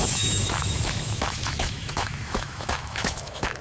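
A brief rushing sweep, then a steady series of sharp taps, about three a second.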